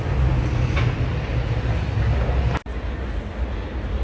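Steady low rumble and hiss heard inside a Ferris wheel cabin as it moves, with a brief cut-out to silence just before three seconds in.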